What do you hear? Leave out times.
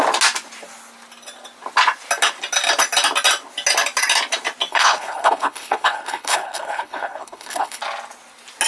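Wrench tightening bolts on a steel square-tubing and flat-strap frame: runs of quick metallic clicks and clinks, with short pauses between.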